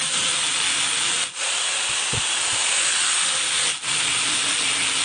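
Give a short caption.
Angle grinder fitted with a sanding disc sanding the edges of pallet-wood boards.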